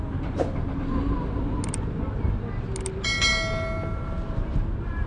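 Urban outdoor ambience: a steady low rumble of traffic with faint voices. About three seconds in, a bright ringing tone sounds and fades over about a second and a half.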